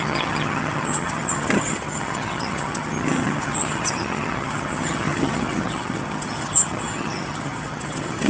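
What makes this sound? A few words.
songbird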